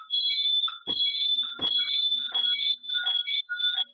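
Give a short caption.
Audio feedback squeal in an online video call.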